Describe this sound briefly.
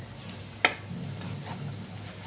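Gram flour frying in hot oil in a pan.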